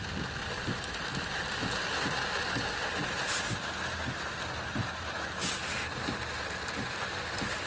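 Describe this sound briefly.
Torrential rain drumming on a car's roof and windscreen, heard from inside the cabin: a dense, steady patter thick with low knocks from the heavy drops.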